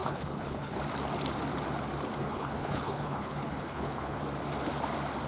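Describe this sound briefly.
Seaside water ambience with a steady low hum underneath: choppy sea water washing and lapping, with some wind on the microphone.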